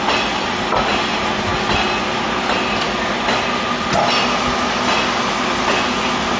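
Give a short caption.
6YY vertical hydraulic oil press running: a steady hum from its electric motor and hydraulic pump.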